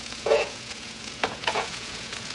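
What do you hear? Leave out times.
Fried rice and egg sizzling in oil on an electric griddle, with tongs scraping and tossing the rice in several short strokes.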